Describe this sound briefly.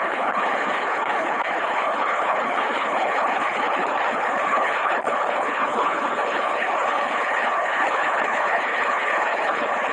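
Honda Hornet 250 motorcycle riding at a steady speed, picked up by a bike-mounted camera: the engine's note holds nearly constant under a heavy rush of wind noise.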